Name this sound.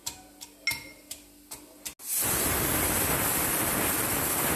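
mortar and pestle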